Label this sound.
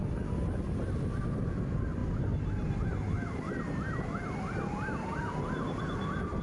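siren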